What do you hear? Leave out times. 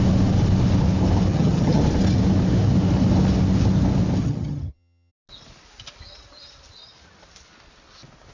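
Engine and propeller of a small light aircraft, heard loud and steady from inside the cabin.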